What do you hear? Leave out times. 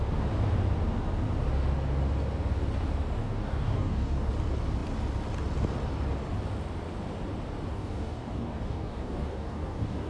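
Steady low rumble of a bicycle rolling over brick paving.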